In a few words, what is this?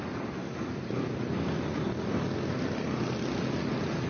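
traffic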